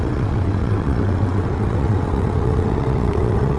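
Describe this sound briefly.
Volkswagen ambulance van driving slowly past, its engine running steadily with no siren sounding.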